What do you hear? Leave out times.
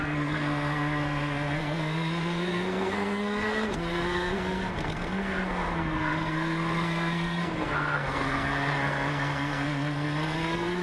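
Rotax DD2 kart's 125cc two-stroke engine running at racing speed, its pitch climbing and falling back repeatedly, with a few sudden drops.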